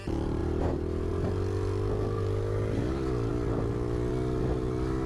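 2013 Yamaha TT-R110 pit bike's small four-stroke single-cylinder engine running at high, fairly steady revs under throttle. It picks up after a brief lull at the very start, and the revs dip and recover about three seconds in.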